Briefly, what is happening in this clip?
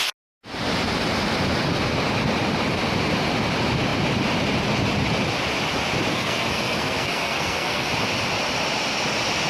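Rushing water of the Çandır stream, a steady rush that grows gradually louder.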